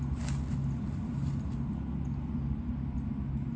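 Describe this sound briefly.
A steady low mechanical hum, like an engine running, holding one even pitch.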